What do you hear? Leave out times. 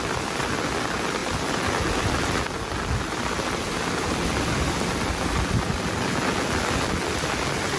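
Rain falling steadily, a dense hiss on all sides.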